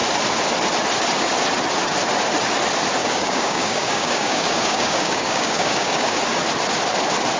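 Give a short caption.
A mountain stream's riffle rushing steadily over rocks.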